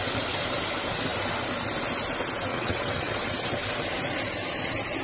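Steady rush of flowing water from the spring-fed channel that feeds the waterfall, running toward the drop.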